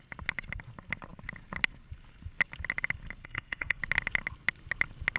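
Bicycle riding over a rough gravel and dirt track: a constant jumble of irregular clicks and rattles from the bike and its tyres on the stones.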